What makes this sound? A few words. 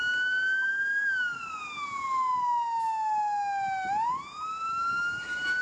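fire truck siren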